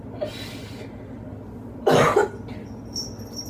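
A woman coughing once, loudly and sharply, about one and a half seconds in, after a faint breath. It comes just after she has drunk a lemon and ginger juice whose aftertaste she calls really bad.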